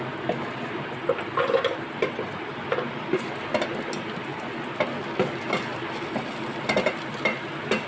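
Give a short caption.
Wooden spatula stirring and scraping in the metal inner pot of an electric rice cooker, with irregular knocks against the pot, over light sizzling of okra and spices frying in oil.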